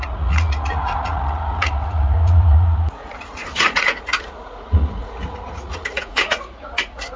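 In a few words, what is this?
handling clicks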